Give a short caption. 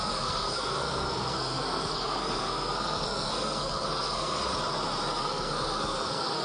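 Propane torch burning at full flame with a loud, steady rushing hiss as it sears sauced ribs on a grill grate.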